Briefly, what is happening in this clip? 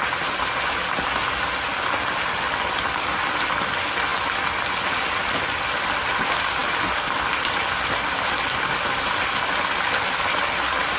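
Diced pork simmering in a wok in a little water and oil: a steady bubbling sizzle.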